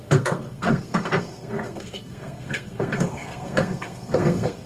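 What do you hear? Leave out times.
Irregular clinks, knocks and scrapes of hand tools and drain parts under a bathroom sink as the drain fittings are worked loose.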